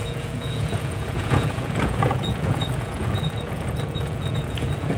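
A vehicle driving over a rough road, heard from inside: a steady low rumble of engine and road noise, with a few short knocks and rattles from bumps around one and a half seconds in.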